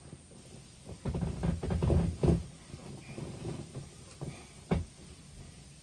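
A cluster of dull thumps and knocks about a second in, a few fainter ones after, and a single sharp knock near the end.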